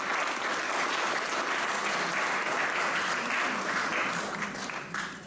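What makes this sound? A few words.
audience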